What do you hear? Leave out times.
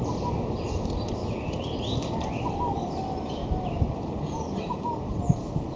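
Birds chirping in quick, short high calls over a steady outdoor background noise.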